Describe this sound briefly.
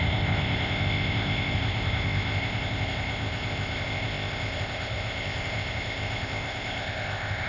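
Engine and propeller of a single-engine light aircraft droning steadily in flight, heard from inside the cockpit.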